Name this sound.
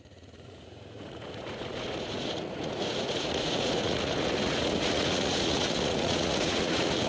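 motorcycle wind noise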